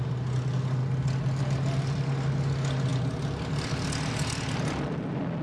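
Supermarine Spitfire's V12 piston engine running at low power as the fighter taxis, a steady propeller-engine drone. About three seconds in the even hum gives way to a noisier, rushing sound that eases off near the end.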